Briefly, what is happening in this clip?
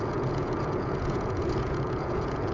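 Vehicle engine running under way at a steady, unchanging pitch, loud and close to the microphone.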